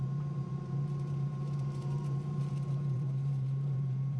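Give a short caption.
Boeing 717's rear-mounted Rolls-Royce BR715 turbofan engines running while the airliner taxis, heard inside the cabin as a loud steady hum.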